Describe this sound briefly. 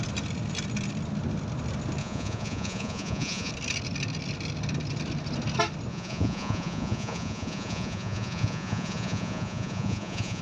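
Steady engine drone and road noise of a moving motor vehicle heard from on board.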